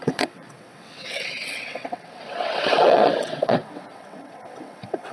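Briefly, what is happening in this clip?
Handling noise: scattered clicks, taps and scrapes as a laptop with its webcam is tilted and small plastic figures are handled, with a few soft rustling stretches in between.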